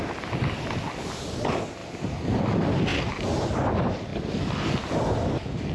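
Snowboard sliding and turning over firm, wind-packed snow, with wind rushing over the camera's microphone. The noise swells and eases about once a second.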